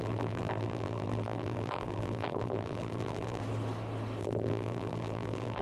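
Small metal parts and tools clinking and knocking in a few scattered clicks, the loudest about one and a half seconds in, over a steady low hum.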